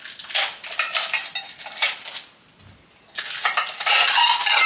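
Plastic packaging rustling as it is cut open and pulled off a stack of ceramic bowls. About three seconds in, the bowls clink against each other, the loudest part.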